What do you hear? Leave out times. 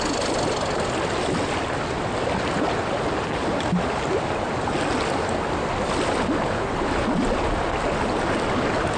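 Steady wash of small lake waves lapping at the shore, with wind and scattered light clicks and rustles.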